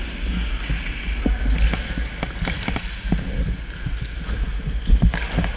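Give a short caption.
Hockey sled gliding over rink ice, its blades scraping under a steady low rumble. Irregular knocks and clicks come as the stick picks dig into and tap the ice.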